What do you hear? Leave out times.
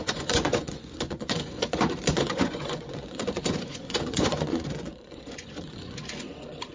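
Two Beyblade X spinning tops battling in a clear plastic stadium, with a fast rattling clatter of collisions and scraping against the plastic floor and walls.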